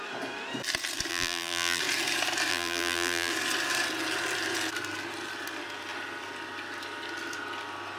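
Kuvings vertical slow juicer's auger crushing carrots over its low motor hum. A couple of sharp clicks come about a second in, then a loud crunching grind for a few seconds that eases to a quieter churn.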